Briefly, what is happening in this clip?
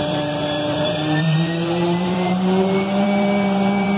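Spindle of a 2006 Mazak VCN 410A II CNC vertical mill running.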